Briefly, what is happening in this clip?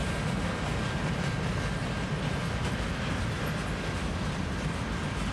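Freight train cars rolling past: a steady rumble of steel wheels on rail, with clickety-clack as wheels cross rail joints.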